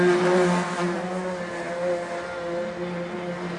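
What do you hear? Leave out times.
Cordless power tool motor running steadily with a constant hum while it sands the wooden carving to smooth off sharp edges.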